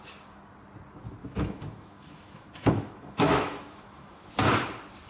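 Wooden top panel of a flat-pack wardrobe being set down on the carcass and slid into its connectors: four knocks, the last two drawn out as the panel slides home.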